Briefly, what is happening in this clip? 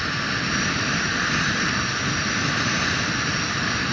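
A vehicle driving along at a steady pace, heard from on board: an even, unchanging drone of running noise.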